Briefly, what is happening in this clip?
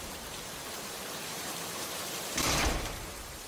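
Two mechanical clunks from a cassette deck.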